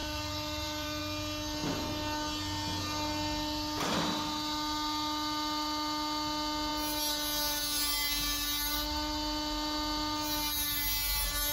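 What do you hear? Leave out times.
Cordless orbital sander running with a steady motor whine while it sands a plastic radiator grille.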